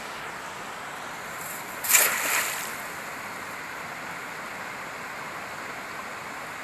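A brief splash of water about two seconds in, over a steady hiss.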